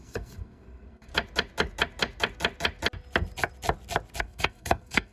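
Chef's knife slicing a red onion on a wooden cutting board, the blade knocking the board with each cut. A single cut or two comes first, then from about a second and a half in a quick, even run of about five cuts a second that stops near the end.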